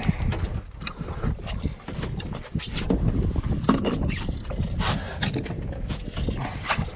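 Wind buffeting the microphone over water lapping against a fiberglass boat hull, with scattered knocks and clatter of gear and handling on the deck.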